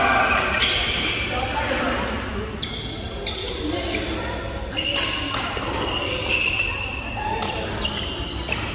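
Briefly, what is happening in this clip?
Badminton play in a large sports hall: repeated sharp racket strikes on a shuttlecock, with voices of players and onlookers echoing around the hall.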